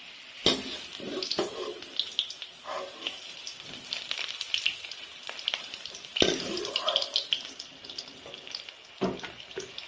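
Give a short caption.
Potato wedges sizzling in hot oil in a karahi as a metal spatula scrapes and knocks against the pan, lifting the fried potatoes out, with a few sharper metal clinks along the way.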